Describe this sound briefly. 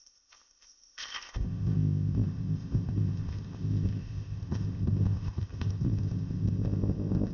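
Dense crackling and rustling of tent nylon and camp gear being handled and packed, many quick sharp clicks.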